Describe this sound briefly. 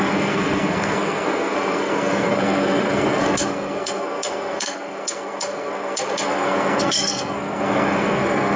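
Hand tools clinking and tapping on metal parts of a backhoe loader's axle in scattered clusters of sharp clicks, over a steady mechanical hum.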